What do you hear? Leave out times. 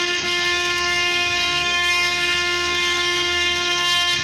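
A vehicle horn held down in one long, continuous blare at a single steady pitch, very loud, over low engine and road rumble.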